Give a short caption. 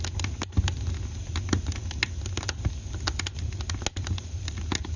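Wood fire crackling, with dense, irregular snaps and pops over a steady low rumble of burning.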